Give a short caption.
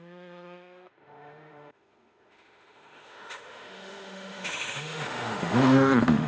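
Rally car engines on a snow stage being revved hard. The pitch climbs and drops again and again through gear changes and throttle lifts.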